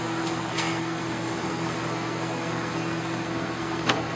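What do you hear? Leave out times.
Steady hum of a kitchen ventilation fan.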